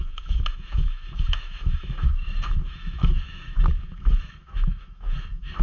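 Footsteps of a player on the move over dirt, gravel and wood chips, about two heavy steps a second, with gear and the body-worn camera jostling in thumps and clicks.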